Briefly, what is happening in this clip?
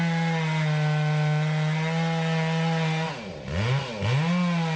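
Two-stroke chainsaw running at full throttle, cutting into a gum (eucalyptus) trunk, its engine note sagging and recovering as the chain bites.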